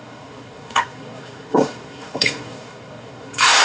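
Desk handling sounds: three faint clicks spread over about two seconds, then a short, loud rustle near the end as the drawing clipboard and its paper are shifted on the desk.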